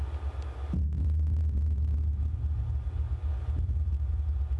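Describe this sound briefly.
Amplified piezo contact-microphone pickup of metal ceiling wires: a loud, steady low rumbling hum.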